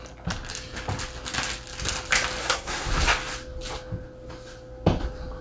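Thin plastic fish-shipping bag crinkling and rustling as it is handled, in irregular bouts, with a sharp knock near the end.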